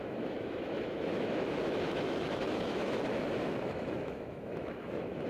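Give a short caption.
Wind rushing over the camera microphone during a fast mountain-bike descent on a dirt track, loud and steady.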